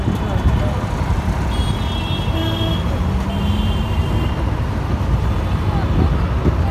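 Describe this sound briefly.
Busy street traffic of cars, auto-rickshaws and motorbikes running steadily.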